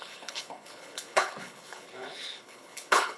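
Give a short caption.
Sharp clinks of a serving utensil against a large glass bowl and serving plates as salad is handled.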